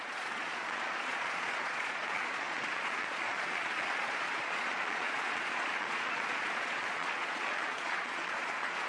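Large crowd applauding steadily, a long ovation of many hands clapping together.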